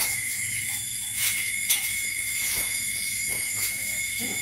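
Sleeping puppies making faint snuffles and small whimpers, over a steady high-pitched background whine and low hum.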